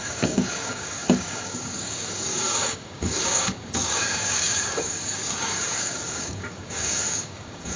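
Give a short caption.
Sponge applicator pad with a stiff, scouring-pad-like face rubbing oil into a walnut board: a faint scrubbing swish in back-and-forth strokes, breaking off briefly several times.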